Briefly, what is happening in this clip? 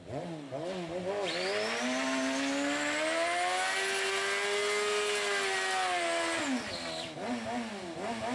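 Kawasaki ZX-6R 636's inline-four engine revving hard through a stationary burnout, its rear tire spinning against the asphalt.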